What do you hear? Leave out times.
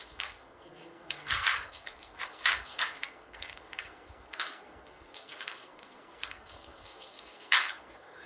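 Toffee wrappers crinkling in short, irregular bursts as they are unwrapped by hand.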